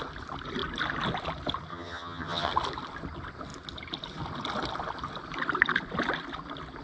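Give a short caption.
Kayak paddling.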